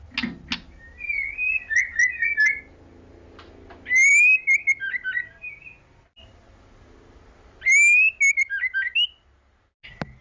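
White-rumped shama singing in separate phrases. Each phrase opens with a clear rising whistle and breaks into quick varied chirps. The loudest phrases come about three and a half and seven and a half seconds in, with pauses between them.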